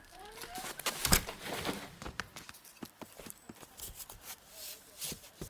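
A sharp knock about a second in, then a scattering of light clicks and taps as cardboard LP record sleeves are flipped through on a shelf. A short hiss comes near the end.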